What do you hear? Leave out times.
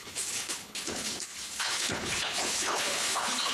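Old wooden interior panelling and trim being pried and pulled off a boat's walls and ceiling by hand: an irregular run of wood cracking, knocking and scraping.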